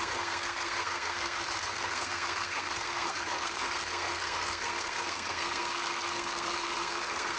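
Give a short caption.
Electric hand mixer beating egg yolks and sugar in a glass bowl.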